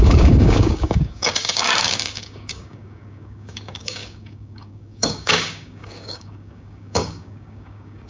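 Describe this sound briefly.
A red parrot knocking a miniature bottle and wine glass about on a glass tabletop.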